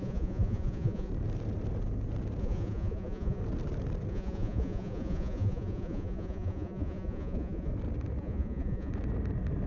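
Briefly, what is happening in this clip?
Motorcycle riding at speed: wind rushing over the camera with the 2018 Honda Africa Twin DCT's engine running underneath.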